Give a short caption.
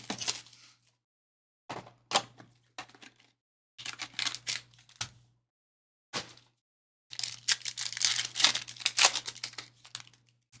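Trading card box and foil packs being torn open: wrapping ripping and crinkling in five bursts.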